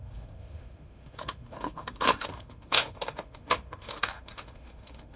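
Sharp plastic-and-metal clicks and knocks as hands work at the fire alarm pull stations on the shelf, with a light jangle of keys. The clicks bunch up in the middle, where two are much louder.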